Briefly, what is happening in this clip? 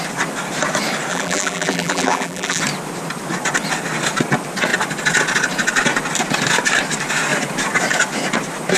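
Razor scraper scratching old gasket material off an aluminium cover in short, irregular strokes, with strips of gasket being pulled away.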